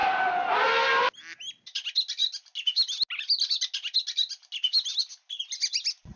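An elephant trumpeting: one long held call that dips in pitch near its end and stops about a second in. Then a rat squeaking, rapid runs of very high-pitched chirps.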